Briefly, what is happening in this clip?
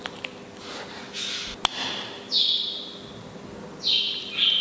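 Metal tweezers pulling pin bones from raw salmon steaks on a wooden board, with a few sharp clicks.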